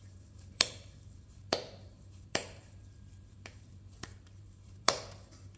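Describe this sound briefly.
Hands shaping bread dough on a marble countertop: several sharp knocks and taps against the stone.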